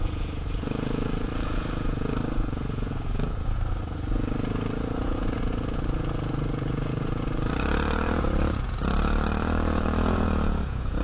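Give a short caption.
Dirt bike engine running on a rough dirt trail.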